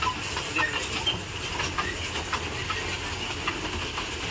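Amusement-park toy train running: a steady low rumble with scattered light clicks and rattles.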